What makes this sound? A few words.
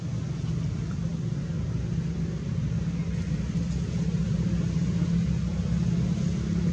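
motor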